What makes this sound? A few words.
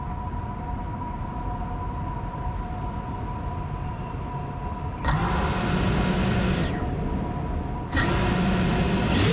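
drone motors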